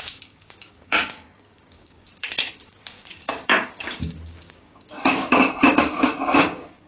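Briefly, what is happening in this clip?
A spoon clinking and scraping against a stainless steel kadhai as ghee is spooned in, in several short bursts of clinks with brief ringing.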